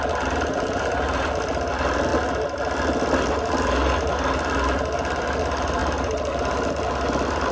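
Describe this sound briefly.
Bernina longarm quilting machine stitching steadily, its needle running continuously as it is guided in free-motion quilting.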